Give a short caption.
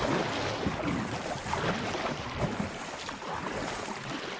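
Kayak paddle strokes splashing through the water, fast and hard, as the kayak is driven ahead.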